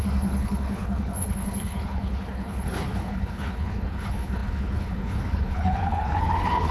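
Heavy diesel fire trucks in a convoy running with a steady low rumble. Near the end a siren starts and rises in pitch.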